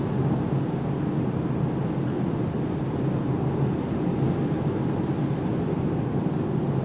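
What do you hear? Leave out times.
Steady road and wind noise inside the cabin of a Polestar 2 Long Range Dual Motor electric car cruising at motorway speed, with a low steady hum underneath.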